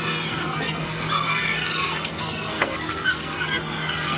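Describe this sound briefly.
A dense flock of gulls, herring gulls and great black-backed gulls, calling over one another as they squabble for herring at the surface. A steady low hum from the fishing boat's engine runs underneath.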